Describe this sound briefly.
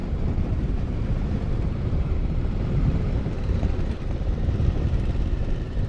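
Motorcycle riding along at road speed: heavy wind rush on the microphone over the steady running of the Triumph Tiger 955i's three-cylinder engine.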